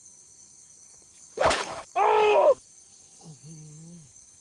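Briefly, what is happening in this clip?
Steady night chorus of crickets and other insects, a high-pitched drone with a faint regular pulsing.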